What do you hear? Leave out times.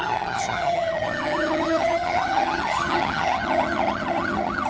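Fire engine siren: a slow wail.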